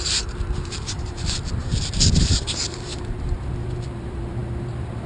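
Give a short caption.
Scratchy rustling and handling noise as a phone brushes against streamside grass stalks, with scattered small clicks over a low steady rumble.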